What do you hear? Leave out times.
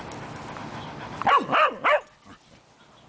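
Dogs at play.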